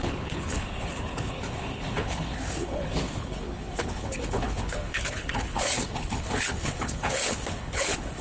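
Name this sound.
trowel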